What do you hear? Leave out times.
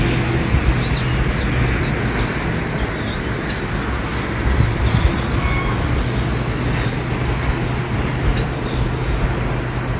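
Steady outdoor background noise with a faint low hum, and scattered faint bird chirps now and then.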